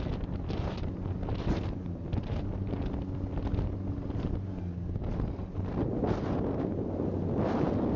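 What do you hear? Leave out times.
Albatross runabout's Coventry Climax engine running steadily at speed, under a rush of wind on the microphone and water along the hull, with frequent knocks as the boat slaps through waves.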